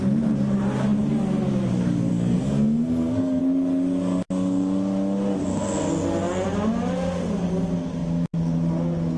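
Rally car's engine revving hard, its pitch climbing and falling again and again as the driver accelerates through the gears and lifts.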